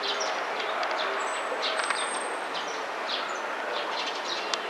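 Small birds chirping now and then, short high chirps over a steady outdoor background hiss, with one thin high whistle about one and a half seconds in.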